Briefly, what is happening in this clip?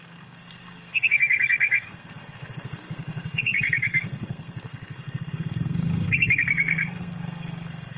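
Yellow-vented bulbul (trucukan) calling.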